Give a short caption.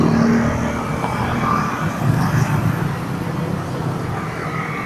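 Street traffic.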